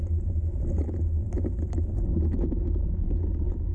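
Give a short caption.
Mountain bike riding a rough dirt track, picked up by a camera on the rider: a steady heavy low rumble of wind and tyres, with scattered clicks and rattles from the bike over the bumps.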